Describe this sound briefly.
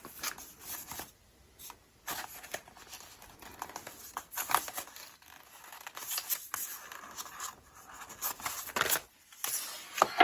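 A small cardboard retail box being handled: its card surfaces rub and scrape, with scattered sharp clicks and taps.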